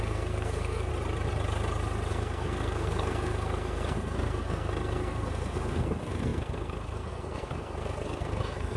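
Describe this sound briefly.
Swaraj 855 FE tractor's three-cylinder diesel engine running steadily under load as it pulls a disc plough through the soil.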